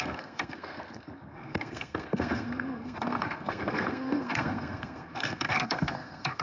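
Fireworks going off: a rapid, irregular series of sharp cracks and pops, some louder than others, the loudest about one and a half seconds in.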